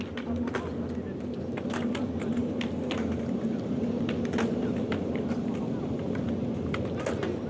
Brussel, Belgium - Skatepark
On the Brussels skatepark, young girls playing skateboards. On the beginning, a mother taking care to her children. After a class is beginning. During this recording, a junkie asked me for drugs !